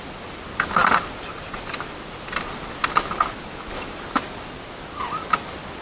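A few light clicks and knocks of fishing gear being handled in an inflatable boat. The loudest is a quick double knock about a second in, followed by scattered smaller clicks.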